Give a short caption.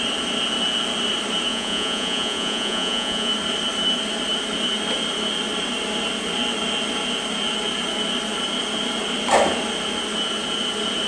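Electric kitchen mixer running steadily at one speed, beating cake batter of flour and siriguela pulp, with a steady high whine over its motor hum.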